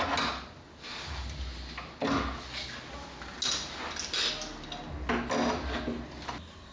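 Metal bar clamps clanking and rattling as they are hung one by one on a plywood rack. There are three main knocks, at the start, about one and a half seconds in and about five seconds in, with lighter clinks between.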